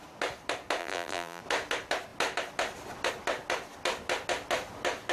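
Chalk tapping and knocking on a chalkboard as characters are written, a quick run of sharp clicks about four or five a second.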